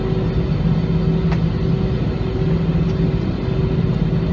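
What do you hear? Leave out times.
Cabin noise inside an Airbus A320 holding on the ground: the engines running at idle as a steady drone, with a constant low hum.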